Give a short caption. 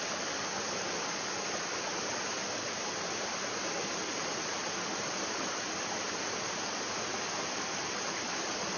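Mountain stream running over rocks and shallow riffles: a steady, even rush of water with a lot of hiss in it.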